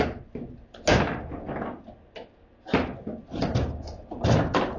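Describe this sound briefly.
Foosball table in play: an irregular run of sharp knocks and thunks as the ball is struck by the rod-mounted plastic players and the rods are worked, with brief lulls between rallies.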